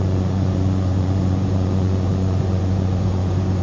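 Cessna Grand Caravan's turboprop engine and propeller droning steadily at climb power, a low, even hum.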